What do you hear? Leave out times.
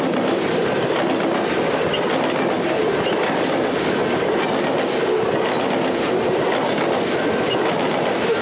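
Covered hopper cars of a long freight grain train rolling past at close range: a steady, loud rumble and clatter of steel wheels on the rails, with a faint high tone now and then.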